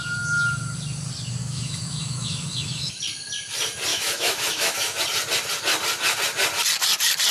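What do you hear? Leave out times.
Hand saw cutting green bamboo poles in quick back-and-forth strokes, in three bouts with short pauses between. A few bird chirps come before the sawing starts.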